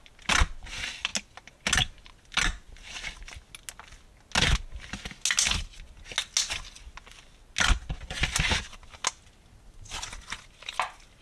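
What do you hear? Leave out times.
Thick, juicy jelly slime studded with small clay bone and skeleton pieces being squeezed and stretched by hand, giving irregular sharp pops and clicks.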